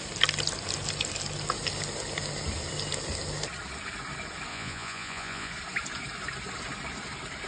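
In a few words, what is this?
frying oil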